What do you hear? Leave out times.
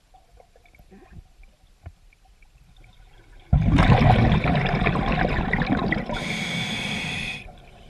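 Scuba diver breathing through a regulator underwater.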